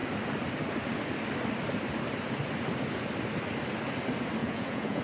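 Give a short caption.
Muddy floodwater from a river that has burst its banks rushing across a road, a loud, steady churning noise of fast-moving water.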